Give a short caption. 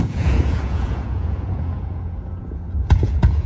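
Aerial firework shells bursting overhead.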